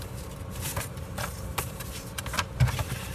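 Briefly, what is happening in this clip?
Loose paper pages being handled and restacked: faint rustling broken by a few scattered light taps.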